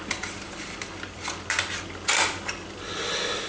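Plastic clicks and a scrape as a PL compact fluorescent tube is worked out of the desk lamp's G23 holder, a few light clicks and one louder scrape about two and a half seconds in.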